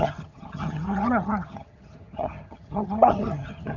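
Dogs growling in play as they wrestle, in several drawn-out wavering growls, with a short sharp louder bark about three seconds in.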